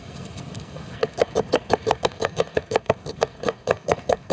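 Knife chopping rapidly on a wooden cutting board, about six even strokes a second, starting about a second in.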